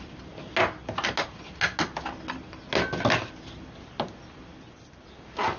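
Sharp, irregular clicks and taps of a clear acrylic stamp block and rubber stamps being handled and set down on a wooden tabletop, thickest in the first three seconds, with a last tap a little after four seconds.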